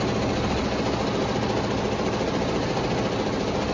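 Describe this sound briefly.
Multi-head computerized embroidery machine running at speed, its needles stitching in a steady, rapid mechanical clatter.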